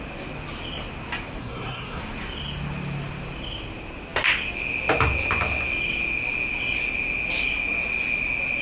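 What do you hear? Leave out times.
Crickets trilling steadily throughout, with a faint regular pulse. Sharp clicks of pool balls cut through.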